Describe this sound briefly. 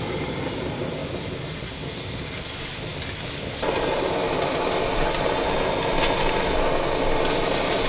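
Handheld butane kitchen torch hissing as its flame sears food in metal bowls.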